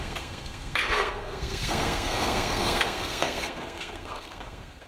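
Corrugated metal fence sheets rubbing and scraping against the steel pipe frame as they are held and shifted into place, with no drill running yet.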